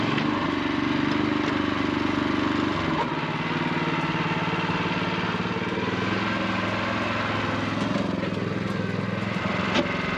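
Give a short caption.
A small engine running steadily, a continuous machine drone.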